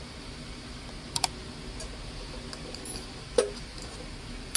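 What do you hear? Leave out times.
A metal ladle clinks lightly against an aluminium cooking pot a few times.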